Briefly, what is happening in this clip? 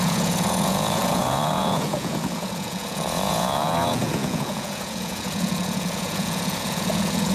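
Freshly rebuilt Mercury 3.3 hp two-stroke outboard pull-started with the choke on.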